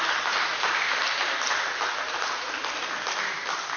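Audience applauding: a dense, steady patter of hand claps that eases off slightly near the end.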